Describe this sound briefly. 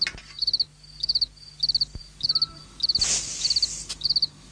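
Crickets chirping.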